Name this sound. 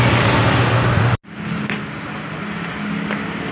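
car engine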